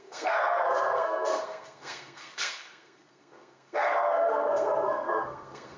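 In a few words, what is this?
dog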